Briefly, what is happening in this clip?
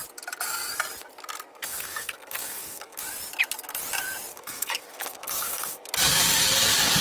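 A ratcheting screwdriver clicking irregularly as screws are backed out of a microwave oven's sheet-metal casing.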